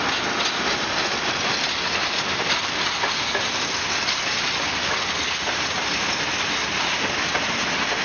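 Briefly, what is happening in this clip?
A long freight train of open coal wagons rolling past steadily, its wheels clattering over the rail joints.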